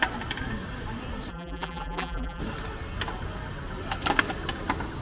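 Busy night-market street ambience: a steady low rumble of crowd and traffic, with scattered sharp clinks and clacks, several of them close together about three and a half seconds in.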